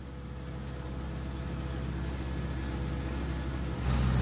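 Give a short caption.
Ursus C-355 tractor's three-cylinder diesel engine running at a steady speed.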